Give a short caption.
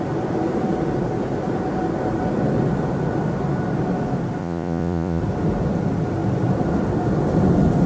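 Twin Rolls-Royce Trent 800 turbofans of a Singapore Airlines Boeing 777-200ER at low taxi thrust as the jet turns onto the runway.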